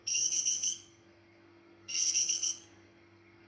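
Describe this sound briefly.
Caged white-eye (pleci) singing in breeding condition (birahi).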